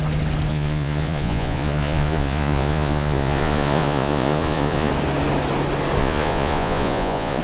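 Wind on the microphone and small waves washing against shoreline rocks, under a steady low hum that fades out near the end.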